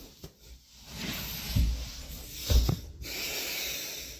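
Rustling and rubbing noise with two low thuds, then a steady hiss for about a second near the end.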